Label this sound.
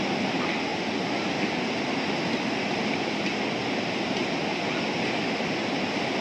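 river rapids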